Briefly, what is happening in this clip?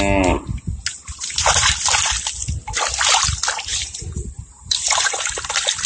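Hands splashing and sloshing in shallow muddy water.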